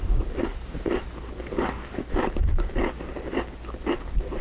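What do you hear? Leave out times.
Close-miked biting and chewing of a crunchy chocolate-covered wafer.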